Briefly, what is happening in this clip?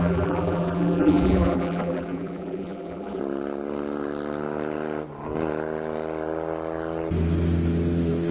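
Fiat 126p rally car's air-cooled two-cylinder engine driven hard, revving loudly with its pitch falling and climbing again a few times as the driver shifts and lifts.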